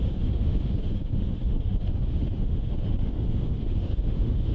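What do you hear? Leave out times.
Wind buffeting an outdoor nest-camera microphone: a loud, steady rumble without pause, with a faint steady high hiss above it.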